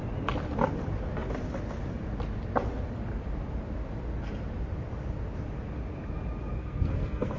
A skater is doing his stuff and a biker pass nearby.